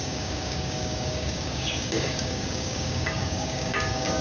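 Masala-coated peanuts deep-frying in hot oil in a metal kadai, sizzling softly with a faint crackle, the sign that the peanuts are frying through. A spatula stirs and scrapes against the pan a couple of times.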